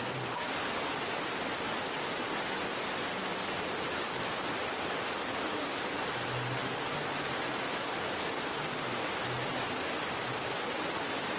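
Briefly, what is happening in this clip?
Steady rain falling in a forest, an even, dense hiss of drops.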